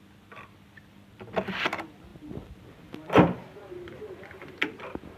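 Hotel room door with a key-card lock being opened: a brief rustle of handling, then one loud clunk about three seconds in and a sharp click near the end.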